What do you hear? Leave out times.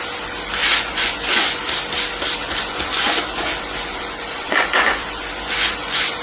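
Scattered light clicks and taps of watercolour brushes and painting tools being handled.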